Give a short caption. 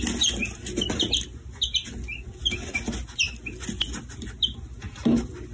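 Two-week-old chicks peeping in many short, high chirps, with a few faint clicks and, late on, one sharp knock.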